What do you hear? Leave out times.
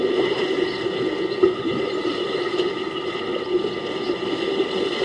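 Water sloshing and splashing as elephants wade and bathe in a waterhole, over a steady hum.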